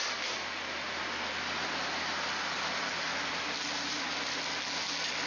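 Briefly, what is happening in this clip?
TYM T474 compact tractor's diesel engine running steadily under load, driving a PTO-mounted hydraulic power pack that spins a front-mounted Hardee Brush Tiger rotary cutter as it cuts brush. The drone is steady.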